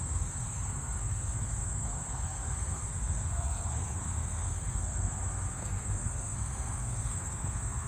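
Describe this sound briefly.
Steady, unbroken high-pitched chorus of insects, with a low rumble underneath and a few faint ticks.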